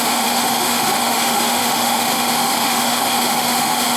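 Steady hiss with a low, even hum: the recording's background noise in a gap between voices.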